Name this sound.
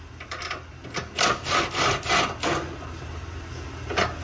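ratchet wrench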